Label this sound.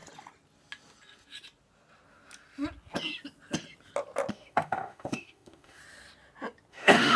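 coughing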